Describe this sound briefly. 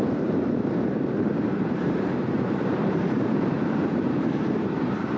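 Steady rush of wind over the bike-mounted camera's microphone, mixed with the tyres' hum on asphalt, from a road bike ridden at about 45 km/h.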